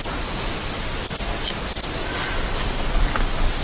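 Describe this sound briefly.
A few faint, sharp computer mouse clicks spread over near silence, one pair in quick succession, as curves are picked one by one on screen.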